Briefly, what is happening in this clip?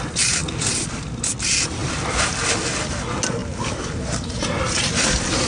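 Rag and steel wool scrubbing and scraping inside a rusty leaf spring eye, with scattered clicks.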